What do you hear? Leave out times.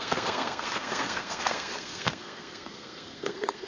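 Handling noise as the metal arms of a candelabra are fitted together.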